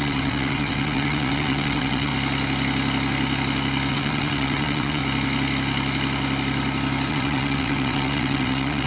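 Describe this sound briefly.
Atlas Copco XA 420 portable diesel air compressor running steadily, a constant low engine drone that does not change in pitch or level.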